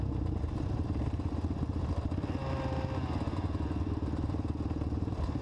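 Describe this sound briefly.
Engines of several quads and three-wheeled ATCs idling steadily together while the machines stand lined up.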